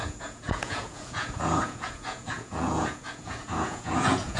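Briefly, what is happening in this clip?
An American Bully puppy panting steadily after tug-of-war play.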